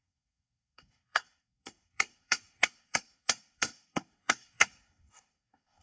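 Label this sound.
hatchet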